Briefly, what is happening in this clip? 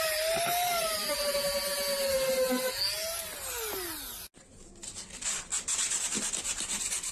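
Handheld rotary tool with a wire-brush attachment running at high speed against rusty metal, scrubbing rust off an old hammer.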